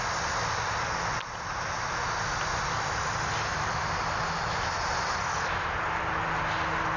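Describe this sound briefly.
A steady engine rumble with no speech.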